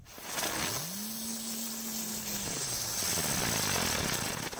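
Small ground firework burning on the ice: a loud spraying hiss starts suddenly. About a second in, a low buzzing tone rises, holds, then sinks away. The hiss cuts off near the end.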